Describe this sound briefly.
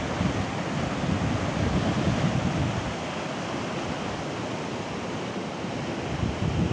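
Muddy floodwater rushing in a fast torrent, a steady loud rush of water, with wind buffeting the microphone.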